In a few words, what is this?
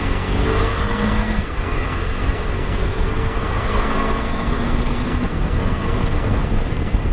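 motorcycle engine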